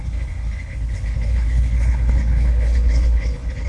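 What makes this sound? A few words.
pickup truck engine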